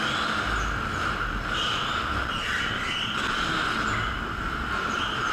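Bumper cars running in an indoor arena: a steady high whine from the cars' electric motors over a continuous rumbling noise.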